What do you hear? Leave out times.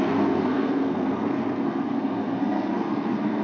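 A field of NHSTRA Modified race cars running laps on the oval. The engines drone steadily, their pitch rising and falling gently as the cars go round.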